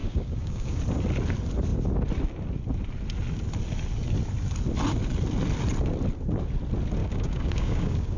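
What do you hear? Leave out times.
Mountain bike descending a loose gravel trail: wind buffeting the camera microphone over tyre noise on gravel, with frequent knocks and rattles from the bike over bumps.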